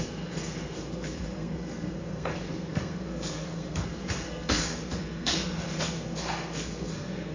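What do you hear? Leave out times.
Soccer ball footwork on a concrete floor.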